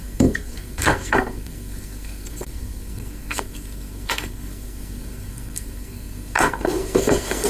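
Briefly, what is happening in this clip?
Unboxing handling noise: scattered taps and clicks as a smartphone, a cardboard box and its contents are picked up and set down on a table.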